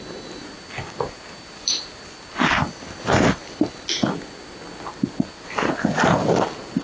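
Steel tools being handled on an injector holding fixture: scattered clinks, knocks and short scrapes as a spanner plate and wrench handle are fitted onto the injector's nozzle nut.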